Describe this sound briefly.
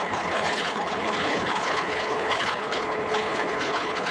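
Algoma Central diesel locomotive running, a steady mechanical rumble with a constant whine on top.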